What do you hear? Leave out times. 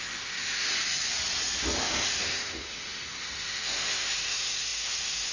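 Small steam locomotive hissing loudly as it moves slowly, steam blowing out low around its cylinders, with a low rumble underneath.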